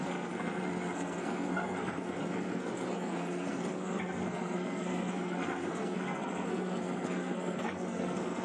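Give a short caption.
Komatsu PC450 crawler excavator's diesel engine running steadily.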